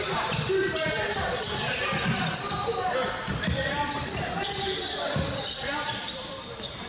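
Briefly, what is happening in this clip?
Basketball game in a large, echoing hall: a ball bouncing on the wooden court amid indistinct shouts from players and spectators.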